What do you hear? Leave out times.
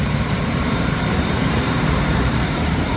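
Inside a city transit bus on the move.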